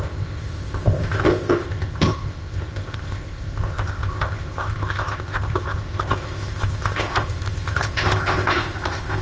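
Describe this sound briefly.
Sticky glue-and-borax slime being stirred and kneaded by hand in a bowl.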